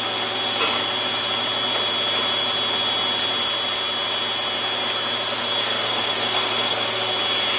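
Samsung WF8804RPA front-loading washing machine in its final spin: the drum turning at a steady speed with a constant motor whine over a steady rushing hum. Three faint high ticks come about halfway through.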